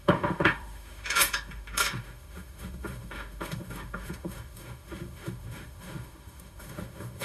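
Metal swivel castor clinking against the steel frame a few sharp times, then a run of light clicks and rattles as it is turned and screwed into the frame.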